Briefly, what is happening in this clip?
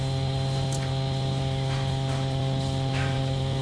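Steady electrical hum at a fixed pitch with overtones, with a few faint clicks of wooden boards being handled and set against each other.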